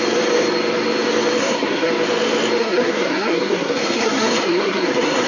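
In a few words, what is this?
lathe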